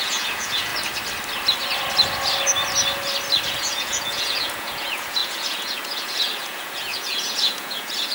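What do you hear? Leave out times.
Berlin S-Bahn class 480 'Toaster' electric train pulling away.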